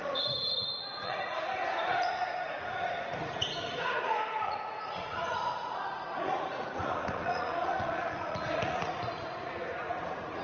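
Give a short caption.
Basketball dribbling and sneaker footfalls on a hardwood gym floor under indistinct shouts and chatter from players and the bench, all echoing in a large hall.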